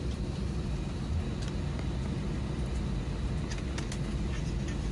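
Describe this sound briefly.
Cabin noise aboard an Airbus A320 rolling along a wet runway and turning off onto a taxiway after landing: a steady low rumble from the wheels and engines.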